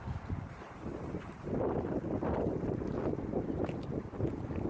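Wind buffeting the phone's microphone: an uneven, gusty rumble that swells about two seconds in and eases off near the end.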